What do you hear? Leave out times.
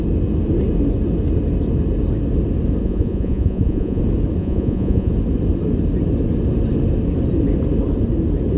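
Airliner cabin noise during the climb after take-off: the jet engines and rushing air make a dense, steady low rumble, heard from a window seat inside the cabin. Faint light ticks come and go over it.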